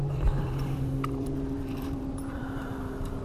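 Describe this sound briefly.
Steady hum of a distant engine over a low rumble.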